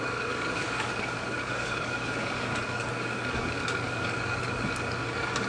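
Steady low hum with a faint hiss and a few faint steady high tones, unchanging throughout: background room tone.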